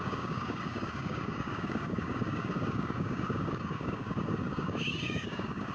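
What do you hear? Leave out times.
Black-and-white cat yowling in one long drawn-out cry.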